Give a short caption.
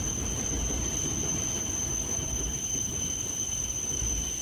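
JR East E531 series AC/DC electric multiple unit pulling out along the platform: a steady heavy rumble of wheels on rail as the cars go past.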